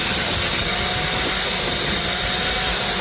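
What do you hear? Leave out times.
Vacuum cleaner running, its hose hissing steadily as it sucks dirt from under the dashboard.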